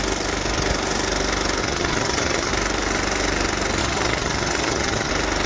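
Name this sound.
film projector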